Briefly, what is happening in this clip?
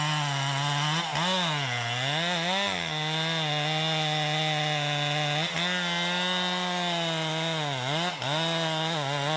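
Large two-stroke chainsaw running at full throttle in a cut through the base of a big tree trunk.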